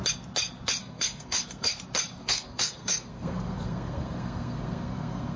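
About ten sharp, ringing metal strikes, roughly three a second, stopping about three seconds in: a tool tapping the valve plate of a big Copeland semi-hermetic compressor to knock it loose after the head has come off.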